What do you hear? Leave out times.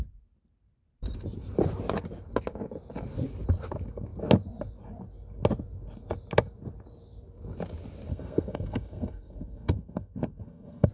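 Plastic clicks and handling noise as a wiring connector is plugged onto a console flood-light housing and the lamp is fitted back into its opening in the console trim.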